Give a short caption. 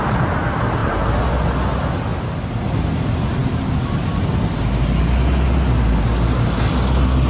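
Train running with a steady low rumble.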